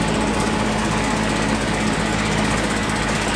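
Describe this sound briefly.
Miniature-railway diesel locomotives running steadily as they pass.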